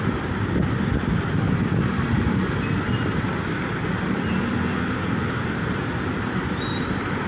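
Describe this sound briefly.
Road traffic heard from above the street: a steady hum of engines and tyres.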